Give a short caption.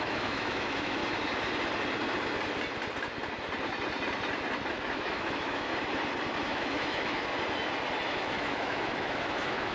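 Freight cars of a long Santa Fe freight train rolling past, a steady clatter of steel wheels on the rails.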